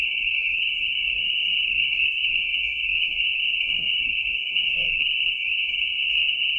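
A loud, steady high-pitched whine that never breaks or changes, with a few faint clicks.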